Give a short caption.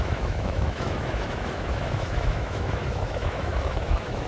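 Strong wind buffeting the microphone in a flickering low rumble, over the steady wash of breaking surf.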